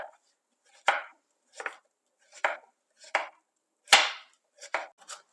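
Kitchen knife chopping zucchini into small cubes on a wooden cutting board: single chops a little under a second apart, then quicker, lighter strokes near the end.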